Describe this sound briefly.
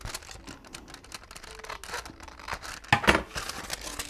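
Paper handling on a tabletop: a window envelope and sheets of patterned paper being picked up, slid and laid down.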